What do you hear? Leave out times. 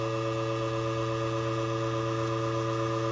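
Espresso machine pump running with a steady hum as a shot begins.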